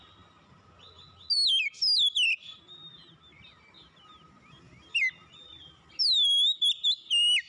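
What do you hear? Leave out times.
Oriental magpie-robin singing in loud bursts of rapid, sweeping high whistles, about six phrases with short pauses and softer twittering between them.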